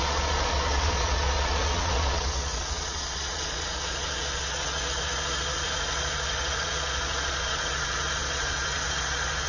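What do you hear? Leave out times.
Belt grinder running and grinding the edge bevel of a steel knife blank cut from a saw blade.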